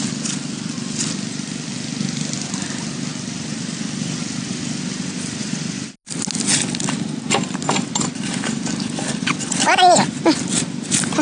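Scattered clicks and knocks of hands working on the pumpset's fittings and pipe, over a low steady background hum. A goat bleats once, loudly, about nine and a half seconds in.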